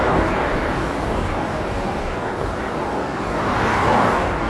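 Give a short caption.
Bentley coupé driving on a wet street.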